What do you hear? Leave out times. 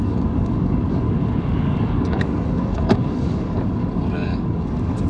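Steady engine and road noise heard from inside the cabin of a moving car.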